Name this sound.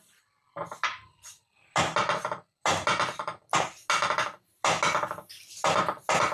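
spatula on pan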